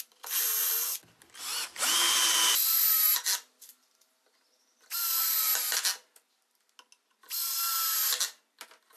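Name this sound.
power drill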